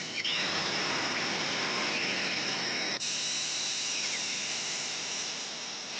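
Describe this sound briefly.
Outdoor ambience: a steady hiss with a few brief wavering calls.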